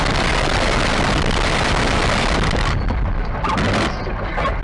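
Loud, steady rushing and rumbling noise of a heavy vehicle driving, heard inside its cab. About three seconds in the hiss thins out and a few short knocks follow.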